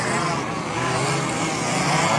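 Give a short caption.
Several large-scale petrol RC Baja buggies racing, their small two-stroke engines repeatedly revving up and dropping back as they accelerate and brake around the track.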